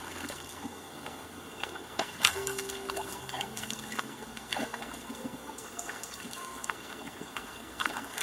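Water trickling steadily, with scattered sharp clicks.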